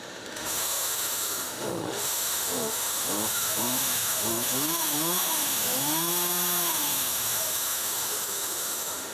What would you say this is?
Sound effects > Other mechanisms, engines, machines
Partner 351 chainsaw idling and revving. Excuse the very noisy chain #0:57 running slowly all the way to redline. Recorded with my phone.